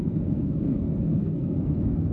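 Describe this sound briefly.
Steady low rumble inside the cabin of a Boeing 737-800 climbing after takeoff, from its two CFM56-7B27 turbofan engines at climb power.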